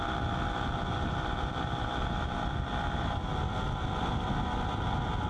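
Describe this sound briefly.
1969 Honda SL90's single-cylinder four-stroke engine running at a steady cruise under heavy wind rush, its pitch sagging slowly.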